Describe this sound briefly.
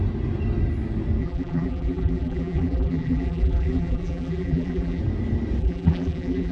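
SR S15 class 4-6-0 steam locomotive approaching tender-first.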